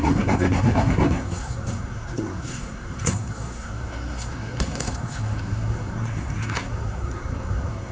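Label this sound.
metal scraping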